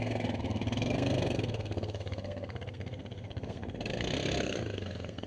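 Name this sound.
ATV engine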